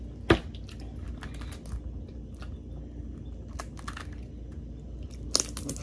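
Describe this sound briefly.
Boiled crawfish being peeled and eaten close to the microphone: shells cracking and snapping in scattered sharp clicks, with chewing.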